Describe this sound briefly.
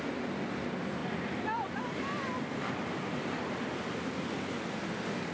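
Steady noise of several racing kart engines running, echoing in an enclosed arena, with spectators talking over it.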